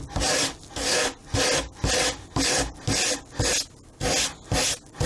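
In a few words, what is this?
sanding block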